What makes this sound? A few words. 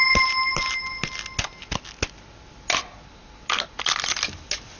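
payphone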